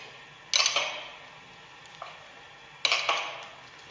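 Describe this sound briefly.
Steel wrench clinking against a hex head screw on a separator hood as it is fitted and turned to bolt the hood tight: four sharp metallic clinks that ring briefly, with a few fainter ticks between them.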